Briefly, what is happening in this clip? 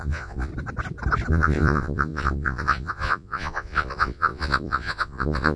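Chukar partridges calling: a long, fast run of repeated clucking notes over a low wind rumble on the microphone.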